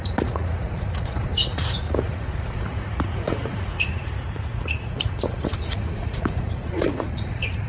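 Tennis ball struck back and forth with rackets during a baseline rally on a hard court: a string of sharp pops and bounces, the loudest a close forehand hit about six and a half seconds in. Brief high shoe squeaks on the court surface come in between, over a low steady rumble.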